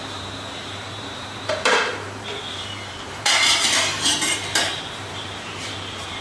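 Metal clinks and clatter of a steel spatula against a stainless-steel pressure cooker: one knock about one and a half seconds in, then a quick run of clinks about three and a half to four and a half seconds in, over a steady faint hiss.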